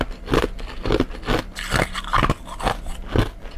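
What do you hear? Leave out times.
Clear ice cubes being bitten and chewed: a dense run of sharp cracking crunches.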